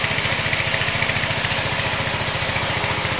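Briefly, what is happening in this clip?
Small petrol engine running steadily, driving a high-pressure power sprayer pump, with the continuous hiss of the water jet blasting the slatted floor and drinker lines.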